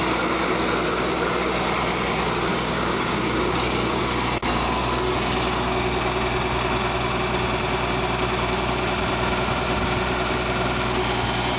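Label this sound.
tractor engine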